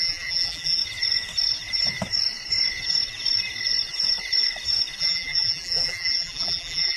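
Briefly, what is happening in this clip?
Insects chirping.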